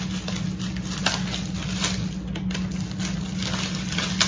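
Plastic bread bag crinkling and rustling as it is handled, in irregular crackles with a few sharper ones, over a steady low hum.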